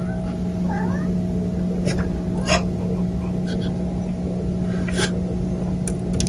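Two faint, short, high calls from an animal wanting to be let in, about a second apart, followed by a few light taps. A steady low hum runs underneath.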